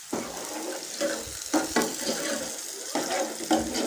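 Diced onion going into hot oil with frying potato cubes, sizzling, louder from about a third of a second in. A steel spoon stirs, with a few knocks and scrapes against the pan.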